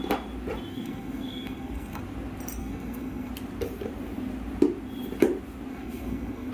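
Scattered sharp clicks and knocks of small hard objects being handled, the loudest three in the second half, over a steady low hum.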